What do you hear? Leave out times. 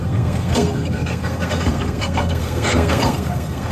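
Heavy vehicle engine running steadily at low revs, with scattered sharp knocks and clatters of work over it.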